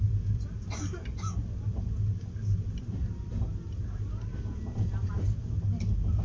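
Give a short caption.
Steady low rumble of a moving express train, heard from inside a passenger coach.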